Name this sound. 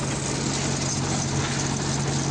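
drilling rig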